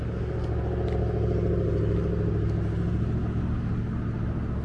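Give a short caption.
Road traffic: a motor vehicle passing close by.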